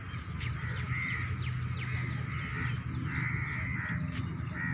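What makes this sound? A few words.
crow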